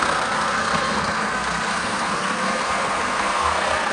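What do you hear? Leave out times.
Lionel LionChief Pennsylvania Flyer O-gauge model train running on its track.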